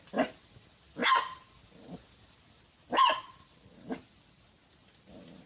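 Puppy barking: two loud, sharp barks about two seconds apart, with several softer short barks before, between and after them.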